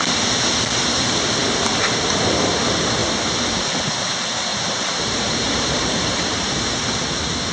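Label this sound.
ambient noise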